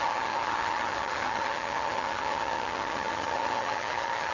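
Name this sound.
motorcycle engine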